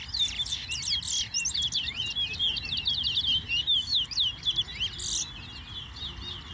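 Caged songbird singing a fast, unbroken run of high, sharply down-slurred notes that falls away about five and a half seconds in.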